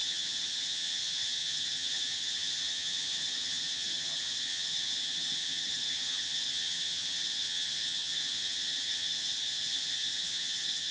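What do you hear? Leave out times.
Steady, unbroken high-pitched drone of an insect chorus.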